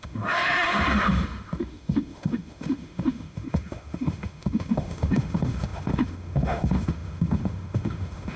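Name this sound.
horse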